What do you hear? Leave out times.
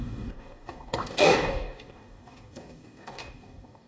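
Torch-heated steel part quenched in a bucket of liquid.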